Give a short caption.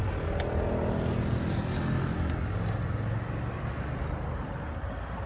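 A car engine running close by, over general city street traffic noise.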